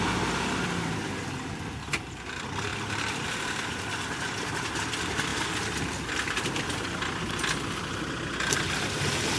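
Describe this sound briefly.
Kubota M6040SU tractor's four-cylinder diesel engine running under load as it drives a rear rotary tiller through a flooded rice paddy, the blades churning wet mud and water.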